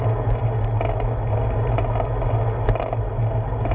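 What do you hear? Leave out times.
Bicycle rolling along a paved path, heard through a handlebar-mounted GoPro Hero 4 as a steady low rumble with scattered small clicks and rattles.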